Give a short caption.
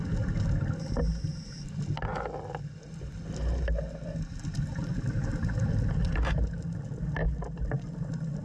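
A scuba diver's regulator breathing, heard underwater through a GoPro housing: bubble noise swelling and fading in surges.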